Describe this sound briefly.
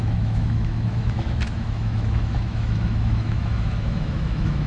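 Steady low hum and rumble of outdoor background noise, with a few faint ticks.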